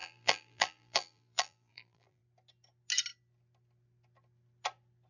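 Sharp metallic clicks from a motorcycle foot peg mount being worked by hand to free its bent retaining pin and key: five in quick succession, about three a second, then a few scattered ones.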